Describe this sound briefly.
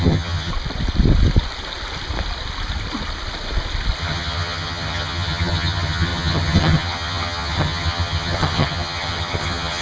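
Small creek running and trickling steadily.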